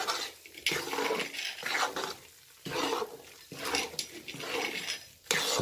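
A metal spatula scraping and stirring thick roasted gram-flour (besan) mixture around a metal kadhai, in repeated strokes about one a second. The flour is kept moving off the heat so the hot pan doesn't scorch it.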